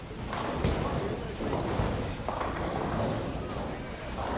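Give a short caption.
Bowling alley din: balls rolling down the lanes and pins being knocked down, with a few sharp knocks and background chatter.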